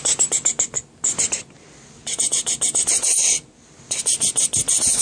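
Rapid scratching on cloth bedding, about ten strokes a second, in four short bouts with brief pauses between them.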